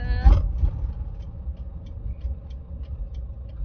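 Camper van driving at road speed, its engine and tyre noise heard from inside the cab as a steady low rumble.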